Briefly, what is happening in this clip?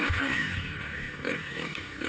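KTM 250 dirt bike engine revving up and down through the throttle, with clatter from the bike over rough ground.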